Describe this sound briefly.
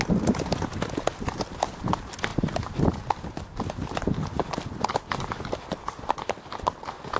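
Hoofbeats of several horses going fast on a grass track, heard from the saddle of one of them: a rapid, irregular drumming of hooves that runs on without a break.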